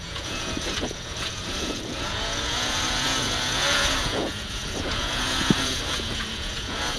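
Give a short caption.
Ford Escort RS2000 rally car's four-cylinder engine heard from inside the cabin at speed on a gravel stage, its revs rising and falling with gear changes.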